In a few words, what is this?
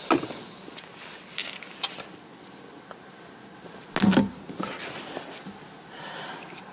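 handling clicks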